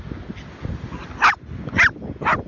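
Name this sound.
dog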